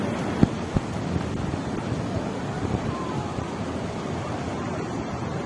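Steady rushing noise of a creek in flood, its muddy torrent pouring over a low crossing. Two short sharp knocks stand out about half a second in.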